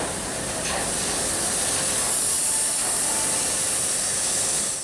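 Passenger train coaches rolling slowly past along a platform: a steady low rumble with a bright hiss over it. The sound fades out just before the end.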